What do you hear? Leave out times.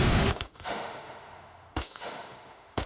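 Shotgun firing.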